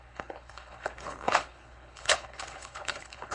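Cardboard box of trading cards being opened and handled: irregular crinkling and sharp taps of cardboard, the loudest two coming a little under one and a half seconds in and about two seconds in.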